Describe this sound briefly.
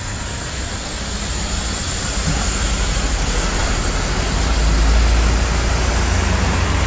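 Large intercity coach bus driving past close by.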